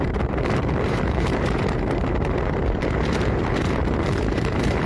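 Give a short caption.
Steady wind rush on the microphone, with road and engine noise from a pickup truck moving at speed.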